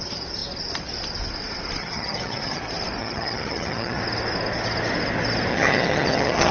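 Insects, likely crickets, trilling in one steady high-pitched pulsing note, over faint outdoor background noise that grows louder toward the end.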